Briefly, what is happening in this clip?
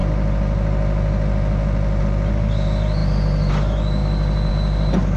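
1992 Case 1845C skid steer loader's diesel engine running steadily as the machine is driven about.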